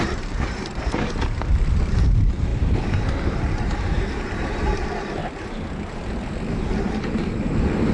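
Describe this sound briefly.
Mountain bike being ridden along a forest trail: a steady rolling rush of tyres and riding noise.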